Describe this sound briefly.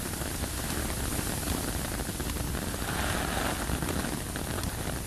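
Rain falling on a tent's fabric: a steady hiss of drops with many small separate taps.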